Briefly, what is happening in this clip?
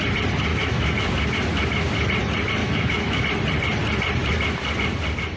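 Dual-head laser engraving machine running.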